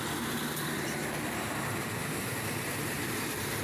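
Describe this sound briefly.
Road traffic passing on a wet road.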